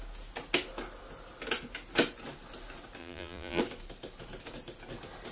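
Hard plastic parts of a Dyson DC24 upright vacuum clicking and knocking as an accessory part is worked onto the top of its handle and wand: a few sharp clicks, then a run of lighter, irregular ticks.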